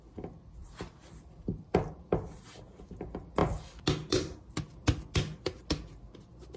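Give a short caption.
Irregular light knocks and clicks of things being handled.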